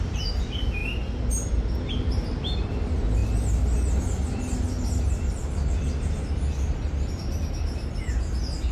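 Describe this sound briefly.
Small birds chirping and calling on and off over a steady low rumble.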